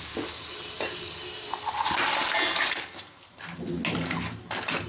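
Masala gravy sizzling gently in an aluminium pot, then raw crab pieces tipped in about two seconds in with a loud burst of clatter and sizzle, followed by a spatula scraping and clinking against the pot.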